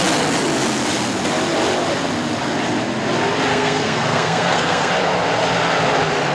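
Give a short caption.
A field of winged sprint cars with V8 engines running on a dirt oval.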